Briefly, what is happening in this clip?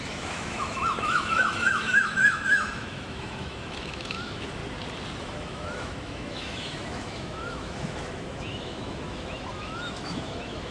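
A bird calling.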